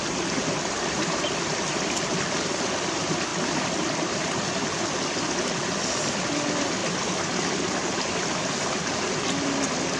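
Shallow, rocky stream running with a steady rush of water.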